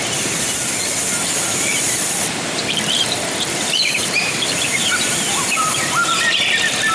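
Birds chirping and calling over a high, steady insect hiss. The chirps start about two and a half seconds in and grow busier toward the end.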